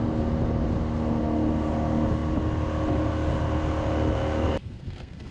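Small fishing boat's engine running steadily while the boat is under way, a strong low rumble with a steady hum on top. It cuts off abruptly about five seconds in, giving way to wind buffeting the microphone.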